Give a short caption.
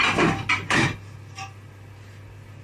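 Someone moving things about in a kitchen.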